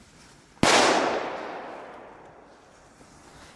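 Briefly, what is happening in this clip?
Firecrackers going off one at a time on the ground.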